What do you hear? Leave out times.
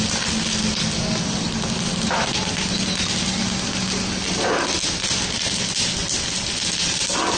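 A folded roti pizza sizzling in a non-stick frying pan, with a slotted metal spatula scraping against the pan several times. A steady low hum runs underneath.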